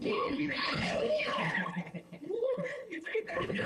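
Several people's voices talking, with the words unclear, over a low steady hum.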